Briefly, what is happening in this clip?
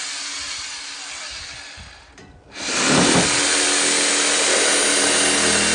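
Reciprocating saw (Sawzall) cutting through the tin-and-timber roof.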